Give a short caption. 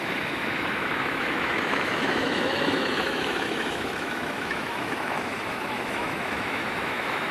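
Cars driving past on a dirt track.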